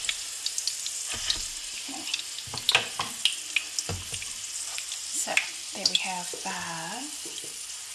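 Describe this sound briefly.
Salmon patties frying in hot oil in a cast-iron skillet: a steady sizzle with frequent sharp crackles and pops. It is joined by the occasional scrape and tap of spatulas as the patties are lifted out of the pan.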